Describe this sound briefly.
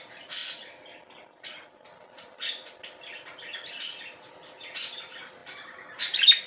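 Budgerigar chirping.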